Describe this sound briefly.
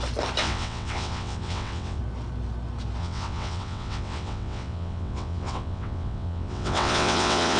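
Singer 66 sewing machine, driven by its electric motor, stitching a seam in a leaf bag's fabric.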